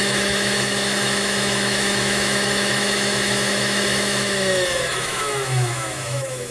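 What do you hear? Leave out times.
Electric stand mixer beating egg whites with its wire whisk: a loud, steady motor whine.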